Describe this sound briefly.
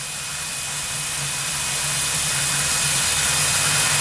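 Steam locomotive NM25 moving off with its cylinder drain cocks open.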